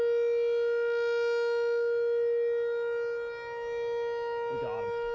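A loud steady whine held at one unchanging pitch, unbroken throughout. Near the end a man's voice exclaims over it.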